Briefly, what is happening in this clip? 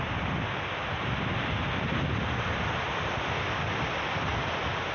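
Strong hurricane wind gusting through tall pine treetops, a steady rushing hiss of needles and branches, with the wind rumbling on the microphone.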